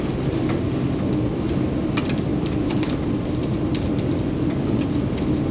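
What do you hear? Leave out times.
Scattered small plastic clicks and rattles as a commercial securing device is fastened around an infant endotracheal tube, over a steady low hum.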